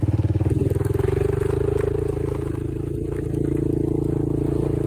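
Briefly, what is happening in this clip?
Honda TRX250EX quad's single-cylinder four-stroke engine running under way.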